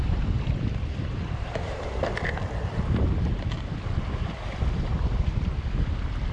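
Wind buffeting the microphone over sea waves washing on rocks, with a few clicks and rattles about one and a half seconds in as a plastic fishing tackle box is unlatched and opened.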